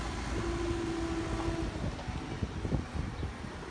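JCB 3CX backhoe loader's diesel engine running under load as it lifts and tips its front bucket of mud over a dump truck, with a steady whine for about a second near the start and a few short knocks about three seconds in.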